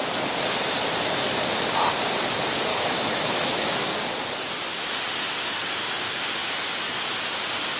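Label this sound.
water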